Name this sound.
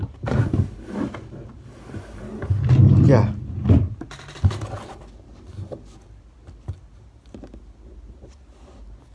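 speech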